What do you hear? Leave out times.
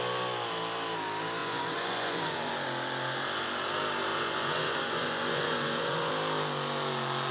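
Supercharged engine of a pro modified pulling tractor running at the line.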